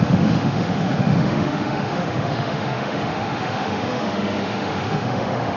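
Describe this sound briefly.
Motorcade vehicles driving past.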